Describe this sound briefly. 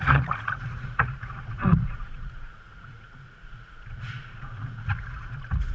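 Pool water splashing and churning around a capsizing and righting sea kayak during repeated hand rolls.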